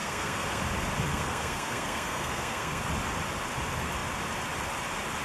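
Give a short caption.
Heavy rain pouring down steadily.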